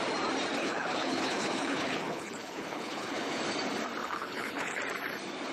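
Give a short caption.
Long freight train of fuel tank wagons rolling past close by: a steady rumble and rattle of steel wheels on rails.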